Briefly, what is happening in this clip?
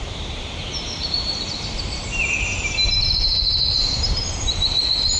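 Several songbirds singing in woodland, short trilled and warbling phrases overlapping one another throughout, over a faint low rumble.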